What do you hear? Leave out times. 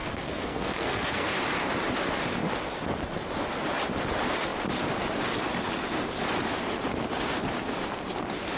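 Fabric and camping gear rustling in irregular bursts as a tarp or bedding is bundled up and packed away.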